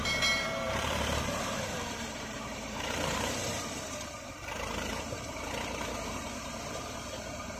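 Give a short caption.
Mahindra 575 DI tractor's diesel engine running while its hydraulic tipping trolley dumps a load of sand.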